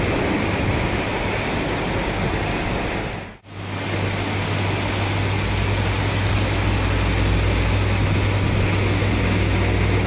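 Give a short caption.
Steady rushing noise of heavy rain and fast floodwater, with a low rumble underneath.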